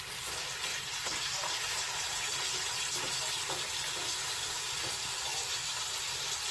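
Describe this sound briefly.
Food frying for sukiyaki in a pan: a steady sizzle with small scattered crackles.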